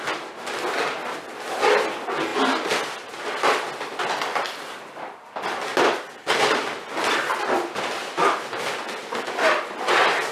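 Large inflated latex balloons rubbing and bumping against each other in irregular bursts as they are pushed and twisted together into a cluster.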